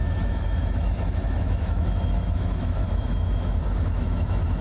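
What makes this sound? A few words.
diesel locomotive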